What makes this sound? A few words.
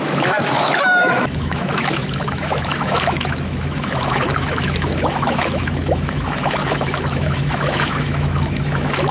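goose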